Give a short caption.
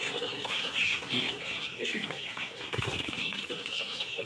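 A flock of young chickens calling continuously, many short high cheeps overlapping.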